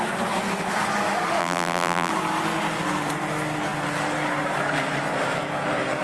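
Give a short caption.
A pack of bomber-class stock cars racing, several engines running hard together as a steady, loud din, with their pitches slowly rising and falling as the cars pass and lift.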